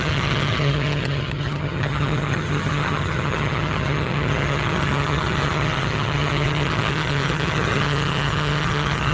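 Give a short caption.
Semi-tractor's diesel engine pulling a loaded curtain-side trailer and passing close by, its note rising and falling as it works through the gears.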